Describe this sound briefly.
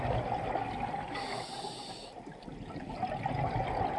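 Scuba regulator breathing heard underwater.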